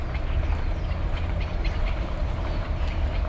羅東林業文化園區, 羅東鎮信義里 - walking in the Park
Air conditioning noise, Trains traveling through, Beside railroad tracks